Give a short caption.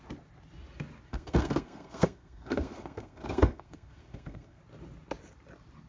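Cardboard blaster boxes of trading cards being handled and set into a display box on a table: irregular taps, knocks and scrapes in clusters.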